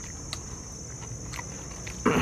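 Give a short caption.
Insects droning outdoors with a steady high-pitched buzz, over scattered sharp clicks and clinks of spoons and forks on plates.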